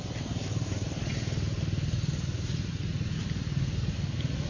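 A steady low rumble, like a motor running.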